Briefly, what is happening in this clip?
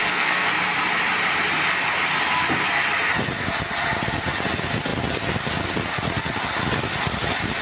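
A band sawmill running and cutting a red meranti log.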